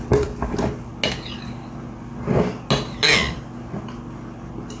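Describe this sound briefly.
A spoon clinking and scraping against the inside of a glass mason jar while stirring thick flour-and-water sourdough starter.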